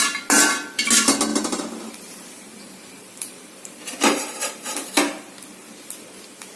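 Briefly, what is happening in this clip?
Metal spatula clanking and scraping against a stainless steel kadai as cinnamon bark pieces are dry-roasted.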